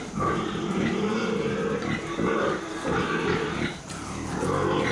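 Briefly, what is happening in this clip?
Several pigs grunting over and over, irregularly, as they feed together at a trough.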